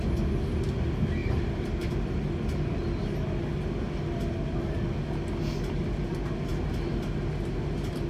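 Electric commuter train running along the line, heard from inside the carriage: a steady low rumble with a steady hum, and a few short hisses in the last few seconds.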